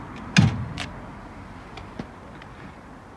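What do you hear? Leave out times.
Caravan handbrake lever on an AL-KO hitch being pulled on: a few mechanical clicks.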